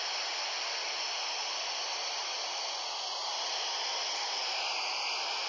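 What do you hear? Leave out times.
Kenwood dual-band handheld FM receiver on the ISS downlink frequency with its squelch open and no signal coming in: steady radio hiss.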